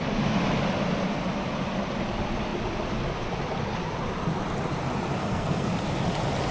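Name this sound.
waterfall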